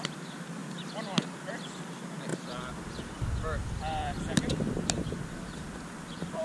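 Sharp slaps of hands hitting a Spikeball and the ball smacking off the roundnet during a rally: several separate hits, two close together about four seconds in.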